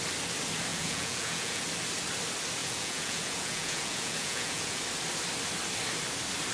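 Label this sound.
thunderstorm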